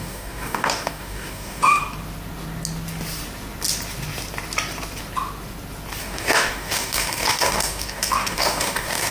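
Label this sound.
packaging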